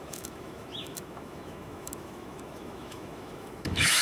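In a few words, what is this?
cordless drill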